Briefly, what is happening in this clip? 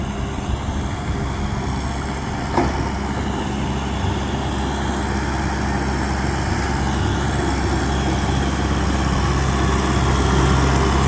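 Kubota M6040SU tractor's diesel engine running steadily under load as it works through flooded paddy mud. It grows steadily louder as the tractor approaches.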